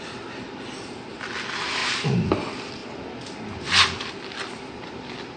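Emerson CF-523A-W 'Blenderfan' ceiling fan running steadily on a mid setting of a solid-state speed control, with a few small clicks and rustles, the sharpest click about four seconds in.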